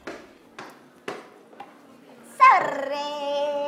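Three soft knocks about half a second apart, then about two and a half seconds in a person's loud, long drawn-out shout on one held note.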